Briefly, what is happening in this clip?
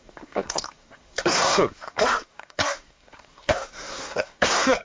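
A man coughing and clearing his throat over and over, a drink having gone down the wrong pipe.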